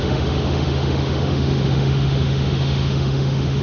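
Helicopter in flight heard from inside the cabin: a loud, steady drone of rotor and turbine noise with a constant low hum.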